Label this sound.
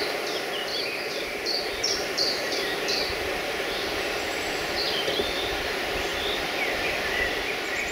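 songbirds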